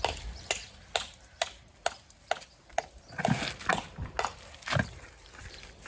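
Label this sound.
hammer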